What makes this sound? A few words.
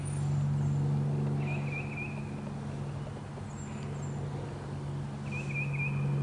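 engine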